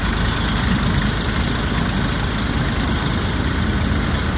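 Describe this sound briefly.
Diesel tractor engine running steadily under load, powering a paddy thresher, with the thresher's drum beating the rice sheaves as they are fed in.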